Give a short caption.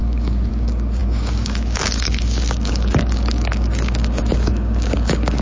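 White plastic bubble mailer crinkling and rustling as it is handled and pulled open, with many irregular sharp crackles.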